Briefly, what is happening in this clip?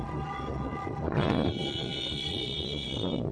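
Vehicle horns sounding in traffic over a constant rush of wind and road noise.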